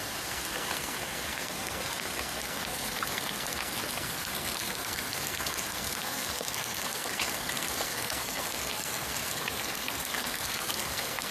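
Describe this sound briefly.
Steady hiss of rain and running water, with individual drops pattering close by, a few of them sharp and louder.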